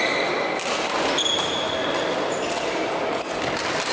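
Doubles badminton rally: racket hits on the shuttlecock, with players' shoes squeaking and stepping on the hall floor, echoing in a large sports hall.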